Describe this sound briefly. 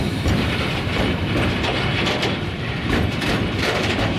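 Timber-loaded open freight wagons rolling past steadily, their wheels clattering and clicking in a constant rapid stream of knocks over the rail joints.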